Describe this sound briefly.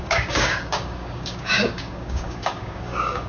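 Two people drinking from plastic bottles without stopping.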